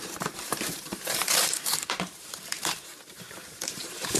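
Cardboard scraping, crinkling and tearing as a boxed item is wrenched out of a tight-fitting outer cardboard shipping box, in irregular scrapes and clicks with the loudest one about one and a half seconds in.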